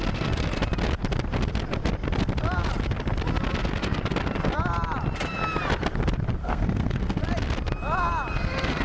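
Wind buffeting the microphone and the rumble of a hybrid wooden-steel roller coaster train running fast along its steel rails. Riders scream several times, about two and a half, four and a half and seven and a half seconds in.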